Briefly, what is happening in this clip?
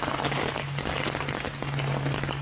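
Rain pattering on the tent fabric, heard from inside the tent: a dense, steady spatter of drop hits, with a low hum that comes and goes underneath.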